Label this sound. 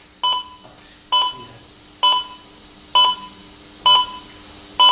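heart monitor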